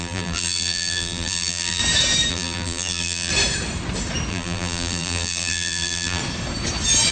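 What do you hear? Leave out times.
Steel wheels of a slow freight train of covered hopper cars squealing on the rails again and again, several high pitches at once, over the steady low rumble of the rolling cars.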